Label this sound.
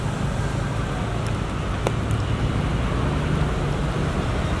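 background noise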